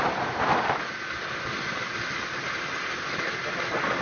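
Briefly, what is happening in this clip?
A small motorcycle being ridden, its engine running under a steady rush of wind and road noise on the phone's microphone.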